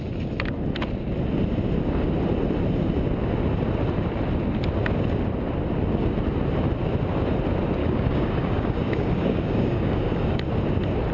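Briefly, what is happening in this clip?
Wind rushing over the camera microphone of a mountain bike descending a dirt downhill trail, mixed with the rattle of the tyres and frame over the ground.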